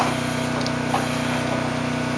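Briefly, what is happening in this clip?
A small engine running steadily at a constant speed.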